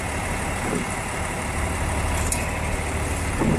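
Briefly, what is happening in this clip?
John Deere 2955 tractor's six-cylinder diesel running, heard from the operator's seat.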